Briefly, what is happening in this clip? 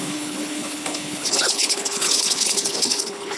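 Wet sanding.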